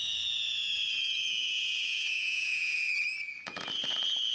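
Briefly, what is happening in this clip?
Aerial fireworks firing at very close range from the launch barge: several sharp launch and burst bangs, with a long crackling, hissing rush between them.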